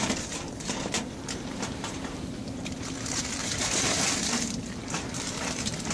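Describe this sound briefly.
Tent fabric rustling in a few slow swells, with scattered small crackles from a wood stove fire.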